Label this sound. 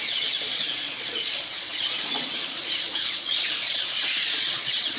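birds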